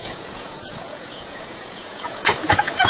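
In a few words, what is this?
metal spike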